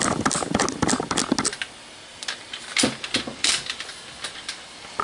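Handling noise from a camera being taken off its mount and moved: a quick run of clicks and knocks for the first couple of seconds, then a few scattered clicks.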